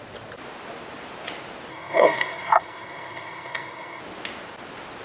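Small wooden frame pieces and corner blocks being set down and handled on a wooden workbench: two sharp knocks about half a second apart near the middle, with a few faint light taps around them.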